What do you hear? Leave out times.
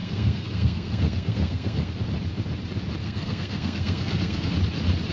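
Wind buffeting the camera's microphone: a steady rushing hiss over an uneven low rumble.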